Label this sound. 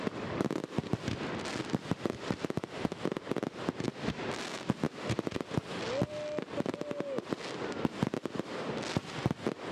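fireworks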